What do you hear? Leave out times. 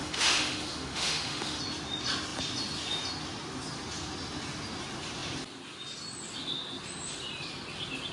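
Small birds chirping, short high calls repeated over a steady low background hum, from a bird video played for cats.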